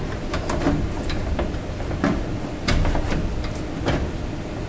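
Light metal clicks and knocks, about eight spread irregularly over a few seconds, as a desktop power supply unit is pushed and seated by hand into its sheet-steel PC case.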